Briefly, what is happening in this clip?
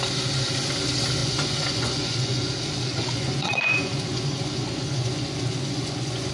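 Food sautéing in a large pot on a gas stove: steady sizzling while a wooden spatula stirs.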